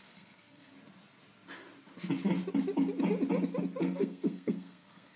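A person laughing: a quick run of short, voiced 'ha' pulses, about five a second, for roughly two and a half seconds starting about one and a half seconds in, followed by a breathy exhale near the end.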